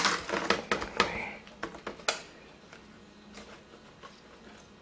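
Light plastic clicks and rustling from a laptop's flat ribbon cable and its connector being handled, a quick cluster in the first two seconds or so, then only faint room tone.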